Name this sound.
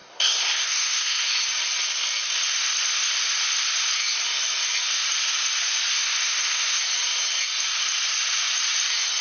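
table saw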